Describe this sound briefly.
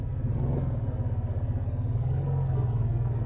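Side-by-side UTV engine running as the machine crawls along a rocky trail, its pitch rising and falling with the throttle several times.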